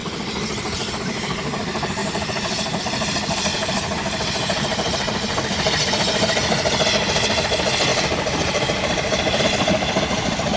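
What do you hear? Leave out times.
Narrow-gauge Ffestiniog Railway steam train approaching along an embankment.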